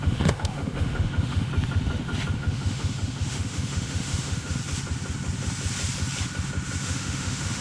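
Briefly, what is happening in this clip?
Single-cylinder diesel engine of a Kubota two-wheel walking tractor running steadily with a fast, regular beat, hauling a loaded trailer.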